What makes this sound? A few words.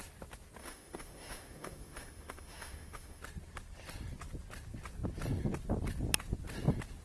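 footsteps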